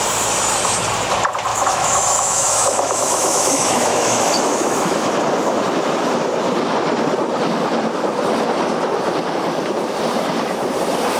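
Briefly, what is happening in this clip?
Diesel multiple unit passing close by.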